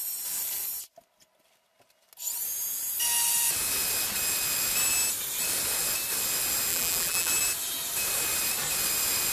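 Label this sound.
power tool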